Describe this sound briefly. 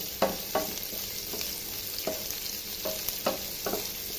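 Sliced onions sizzling in hot oil in a pan.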